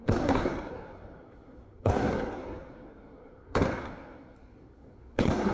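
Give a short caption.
A Gemstone Cobalt 1.3G barrage cake firing shot after shot.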